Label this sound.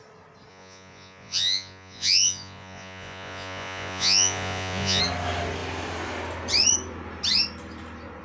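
canary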